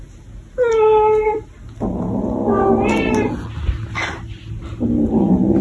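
Siberian kittens vocalising. About a second in there is a short, steady meow, then a longer, harsher yowling call, and near the end a low growl, typical of a kitten at this age being protective over a toy.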